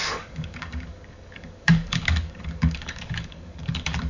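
Typing on a computer keyboard: a quick, uneven run of keystrokes starting about two seconds in.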